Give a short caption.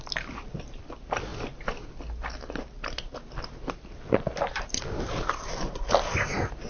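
Close-up biting and chewing of crunchy fried snacks, dense irregular crisp crunches throughout.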